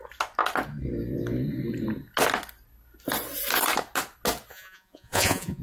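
Thin plastic water bottle crackling and cracking as it is gripped and tipped to drink, in sharp separate clicks with a longer crinkling stretch past the middle. A short low hum from the drinker comes about half a second in.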